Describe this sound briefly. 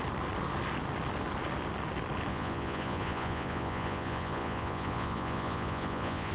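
Steady noise of a vehicle travelling along a road, running evenly throughout.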